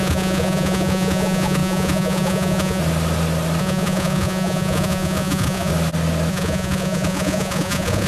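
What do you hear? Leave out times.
Diesel engine of a Kubota DC70 combine harvester running steadily with a deep, even hum.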